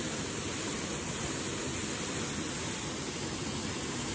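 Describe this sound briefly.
Steady rushing of water pouring from a dam's discharge outlet, an even, unbroken noise.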